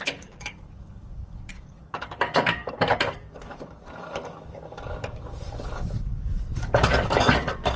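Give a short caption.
Hand-cranked trailer jack, fitted as a leveling leg on a Wood-Mizer LT28 sawmill, being set with its crank handle and wound to level the mill: irregular metal clinks and clanks and gear clicks, thickest in two spells of cranking.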